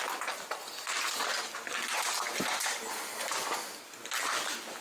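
Footsteps crunching over debris scattered on a hard floor, several irregular crackling steps.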